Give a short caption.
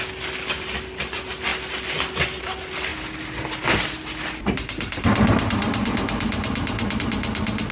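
Kitchen food-preparation sounds: a run of knocks and thumps from handling kimchi on the counter, over a steady hum.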